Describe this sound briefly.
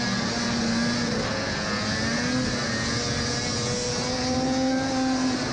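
Vintage racing snowmobile's two-stroke engine running hard at speed, heard from on board the sled with wind and track noise.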